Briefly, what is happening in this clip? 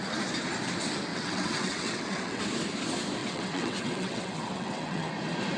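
Freight train of tank cars and covered hopper cars rolling past close by: a steady rumble of wheels with clickety-clack over the rail joints. The grade crossing's mechanical bells are ringing throughout.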